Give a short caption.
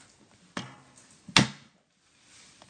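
Plastic parts of a rice dispenser being handled and fitted together.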